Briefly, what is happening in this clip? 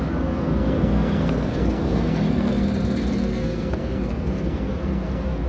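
Steady background engine noise: a low rumble with a faint even hum.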